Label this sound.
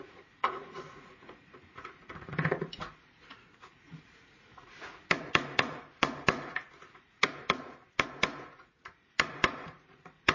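hammer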